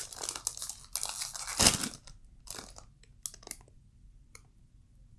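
Flamin' Hot Cheetos snack bag crinkling and tearing as it is pinched and pulled open by hand. Dense crackling rustles for about three seconds, then a few scattered crinkles that die away.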